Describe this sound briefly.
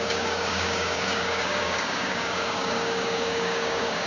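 Hoover Dual Power Max upright carpet cleaner running steadily while extracting on carpet, a loud even motor-and-suction noise with a faint tone that comes and goes.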